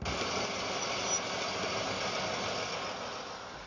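Diesel shunting locomotive running steadily as it hauls a train slowly past, growing a little fainter near the end.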